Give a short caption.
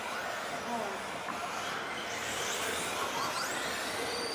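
Radio-controlled cars driving around an indoor hall track: steady running and tyre noise, with motor whines that rise and fall a few times as they speed up and slow down, echoing in the large hall.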